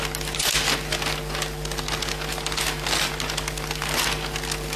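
Gift-wrapping paper crinkling and rustling in irregular bursts as a present is unwrapped slowly and carefully, loudest a little under half a second in. A faint steady room hum runs underneath.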